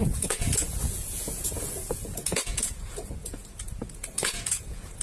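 Hand-operated staple gun firing staples through stretched T-shirt fabric into a seat base: sharp snaps, roughly in pairs, three times over.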